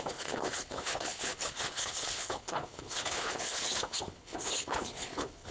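A sheet of colored construction paper rustling and crackling as it is handled and folded in half, with a longer rubbing hiss about two-thirds of the way through as the fold is pressed.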